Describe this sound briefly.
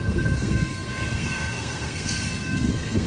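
Slow BNSF double-stack container train rolling past: a continuous rumble and clatter from the intermodal well cars' wheels on the rails, over a steady high ringing.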